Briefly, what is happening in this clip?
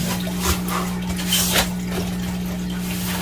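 Cardboard box being opened and handled by hand: flaps folding back and scraping.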